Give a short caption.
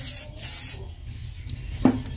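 Aerosol spray paint can spraying.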